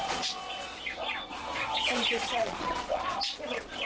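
Several voices talking over one another, with brief crinkles of wrapping paper as a present is unwrapped.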